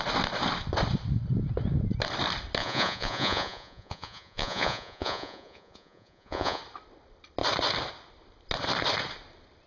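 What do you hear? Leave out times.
A string of pistol shots from a Smith & Wesson M&P fired in a defensive-pistol course of fire, about a dozen sharp cracks in quick pairs and singles, each with a short echo off the range.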